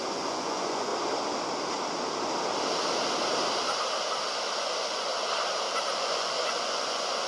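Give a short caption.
Loud, steady rush of heavy surf: a huge wave breaking, its whitewater churning.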